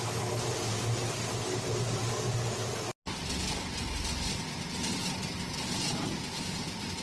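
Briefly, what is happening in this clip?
Industrial paddle mixer for PVC ball material running with a steady low motor hum. The sound changes abruptly several times.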